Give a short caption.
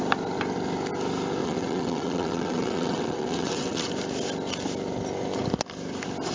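Leaf blower running steadily at a constant pitch, blowing air through a home-made mesh tumbler to clean alpaca fleece. A few sharp knocks cut across the drone.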